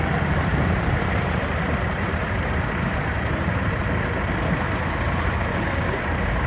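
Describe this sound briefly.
Motor vehicles' engines running as they drive slowly past, a steady low engine sound with no sharp events.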